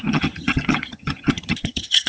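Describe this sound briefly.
Handling noise from a camera mounted on a fishing gaff: a quick run of knocks, scrapes and rattles as the gaff is swung from the water into the boat and bumps about the deck.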